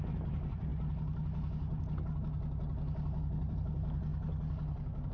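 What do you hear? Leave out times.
Sportfishing boat's engine running steadily, a constant low hum that does not change.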